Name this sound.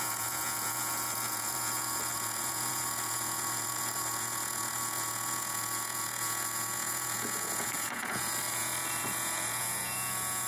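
marbles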